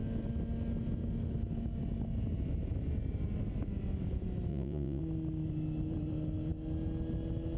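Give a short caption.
Suzuki GSR 750's inline-four engine, heard from the rider's seat while riding.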